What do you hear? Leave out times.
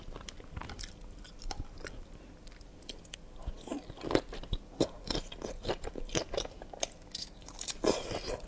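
Close-miked eating of large chili-marinated shell-on shrimp: bites, crunching of shell and wet chewing.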